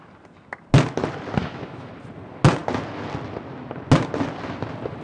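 Fireworks display: three loud shell bursts about a second and a half apart, each followed by a trail of smaller pops, with a few faint pops before the first; the sound cuts off suddenly near the end.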